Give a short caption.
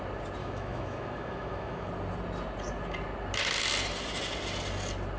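Handling noises while a wet wipe cleans a note acceptor's rubber rollers on their metal shaft.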